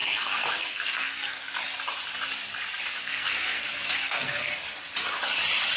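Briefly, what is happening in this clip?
Raw chicken pieces sizzling and crackling in hot oil in a frying pan.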